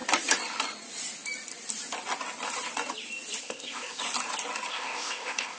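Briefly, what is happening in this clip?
Steel ladle scraping and clinking against an aluminium pan in a steady, uneven rhythm as a thick halwa mixture is stirred.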